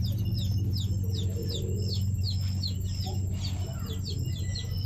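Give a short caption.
Chickens clucking.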